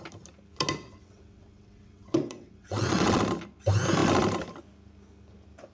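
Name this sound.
sewing machine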